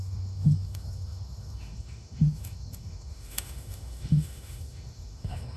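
Steady, faint high drone of insects singing in the garden. Three short low sounds come about two seconds apart, with a single sharp click between the second and third.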